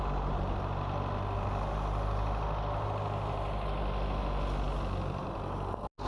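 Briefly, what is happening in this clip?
A tractor engine running steadily to drive a wheat thresher, a constant low drone.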